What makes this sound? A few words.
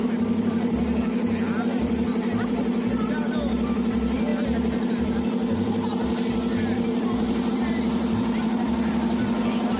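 boat engine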